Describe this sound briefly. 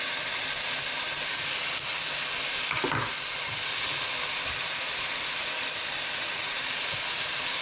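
Ground beef and diced vegetables sizzling steadily in a frying pan while a spatula stirs and scrapes through them.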